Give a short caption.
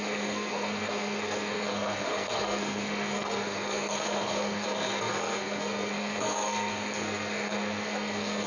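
Bosch electric hand mixer running steadily, its motor humming while the beaters beat mashed banana and cream and clatter against the glass bowl.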